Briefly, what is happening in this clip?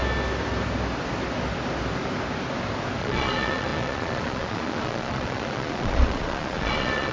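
Church bells ringing.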